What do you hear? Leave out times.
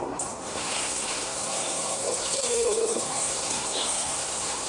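Garden hose spray nozzle watering a raised vegetable bed.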